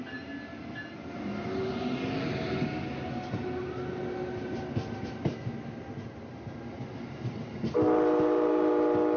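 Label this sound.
passenger train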